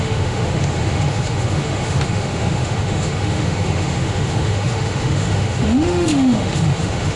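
Chicken liver adobo simmering in a frying pan on a gas stove: a steady bubbling hiss over a low hum. About five and a half seconds in comes a short voiced sound that rises and falls in pitch.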